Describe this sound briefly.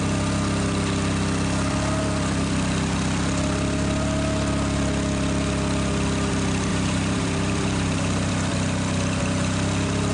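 Ford flathead V8 engine in a tractor idling steadily.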